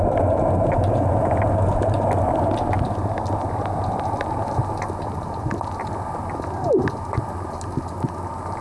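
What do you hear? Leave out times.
Muffled underwater sound picked up by a submerged camera.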